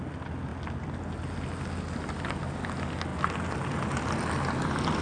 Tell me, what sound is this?
Soundscapes > Urban
voice 14-11-2025 14 car
CarInTampere, vehicle, Car